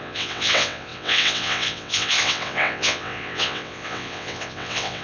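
Crinkling of a Ghirardelli chocolate square's wrapper as it is peeled open by hand, in irregular crackles with several sharper rustles.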